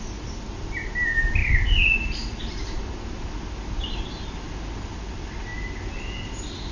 Wedmore, UK - A pair of wrens feed their young
Right in the corner of our terrace a pair of wrens have built a nest in the eaves of our porch. We can sit in the kitchen and watch their busy feeding schedule. I strung a pair of Roland binaural mics CS10-EM to an Olympus LS11. Each mic was about 3" either side of the nest and I left the rig there for a couple of hours. This is a short extract. No editing apart from extraction, fade in/out